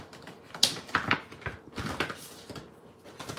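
Clear plastic die packaging and black cardstock holding metal cutting dies being handled and shuffled, giving an irregular string of crinkles, rustles and light taps.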